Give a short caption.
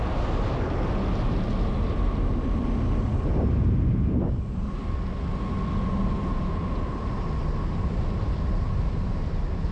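Zipline trolley running fast down a steel cable: a loud, steady rush of wind on the microphone with the pulley wheels' hum, which sinks slowly in pitch as the ride slows.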